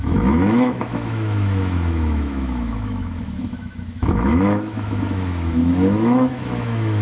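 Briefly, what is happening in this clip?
2014 Mercedes-Benz CLA 45 AMG's turbocharged 2.0-litre four-cylinder engine, heard at the exhaust tips, free-revved at a standstill.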